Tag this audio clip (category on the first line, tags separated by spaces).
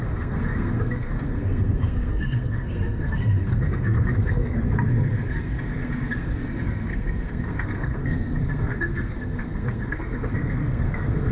Soundscapes > Nature
data-to-sound natural-soundscape nature artistic-intervention sound-installation soundscape field-recording alice-holt-forest raspberry-pi weather-data Dendrophone phenological-recording modified-soundscape